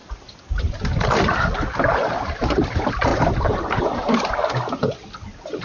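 Water splashing and sloshing against a small fishing boat, broken by scattered knocks.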